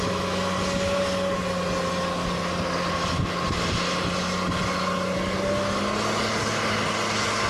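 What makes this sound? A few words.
tractor engine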